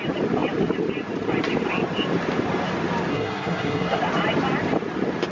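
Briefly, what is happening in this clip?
Busy city street noise.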